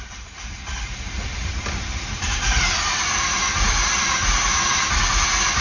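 Starter cranking the flooded 1.3 L rotary engine of a 2011 Mazda RX-8, trying to get it to fire. The low rumble grows louder, and a whine comes in about two and a half seconds in.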